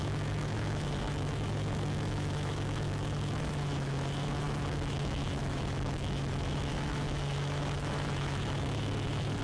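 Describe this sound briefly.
Quadcopter's electric motors and propellers heard from its onboard camera: a steady buzzing hum that steps slightly in pitch a few times as the throttle changes.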